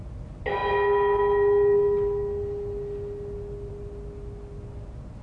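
A bell struck once about half a second in, ringing with several overtones and slowly fading over about four seconds.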